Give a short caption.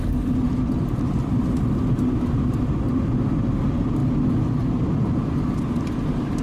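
Car driving at road speed: steady engine and tyre rumble.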